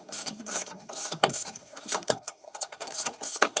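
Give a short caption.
Socket ratchet clicking rapidly in quick strokes as it runs a nut down onto the lower strut bolt.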